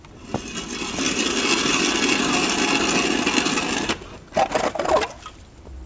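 Hand-cranked ice auger drilling through lake ice about 10 cm thick: a steady grinding scrape for about three and a half seconds, then a shorter, louder burst of scraping about a second later.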